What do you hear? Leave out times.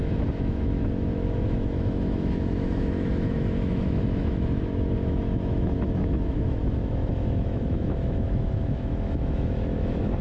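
KTM 200 Duke's single-cylinder engine running under way.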